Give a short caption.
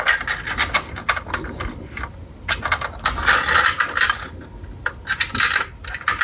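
Small die-cast toy cars being handled: sharp, irregular clicks and taps of metal and plastic knocking together and against a hard surface.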